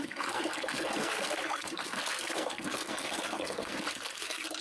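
Water splashing and sloshing as plastic toy cars are scrubbed and swished by hand in a tub of soapy water. It starts suddenly and dies down near the end.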